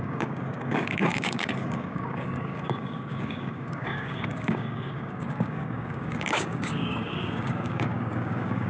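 Parcel packaging being torn open by hand: plastic wrapping and tape crackling and snapping in scattered sharp bursts, a cluster about a second in and then single snaps every second or two.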